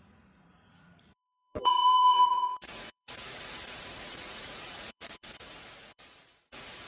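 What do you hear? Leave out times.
Two light clinks of a spoon on a plate.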